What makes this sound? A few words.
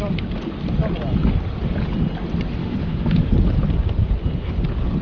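wind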